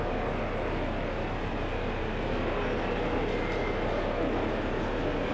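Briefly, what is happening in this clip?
Steady rushing background noise with a low, constant hum underneath and no distinct events.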